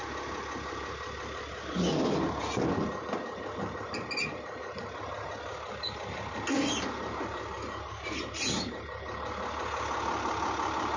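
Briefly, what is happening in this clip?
Truck diesel engine idling steadily, with a series of metal clanks and bangs from the steel service-body compartment doors being opened, shut and latched.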